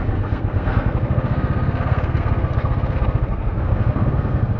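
Royal Enfield Classic 350's single-cylinder engine running at low speed, a steady, even thumping heard from the rider's seat.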